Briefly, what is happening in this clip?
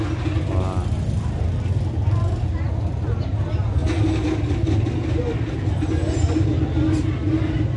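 A motorbike engine running steadily close by, a low rumble with a steady hum, with market voices in the background.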